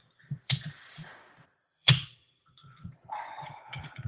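Aluminium soda can being cracked open: two sharp pops of the tab, the second the loudest, followed by a softer fizzing hiss near the end.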